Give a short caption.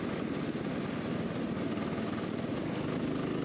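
Go-kart engine heard onboard.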